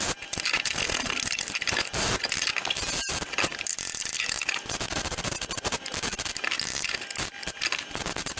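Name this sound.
MIG welder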